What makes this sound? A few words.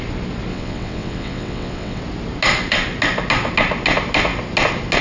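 mallet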